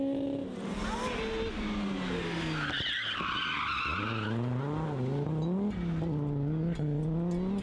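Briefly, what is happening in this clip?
Rally car engines at full throttle, several cars in turn, the engine note climbing and dropping again and again as they rev out, shift and lift off. Tyres skid and squeal briefly a few times.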